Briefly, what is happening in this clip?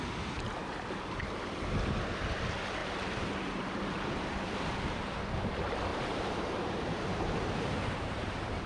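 Surf: small waves breaking and washing up onto a sandy beach, with wind rumbling on the microphone.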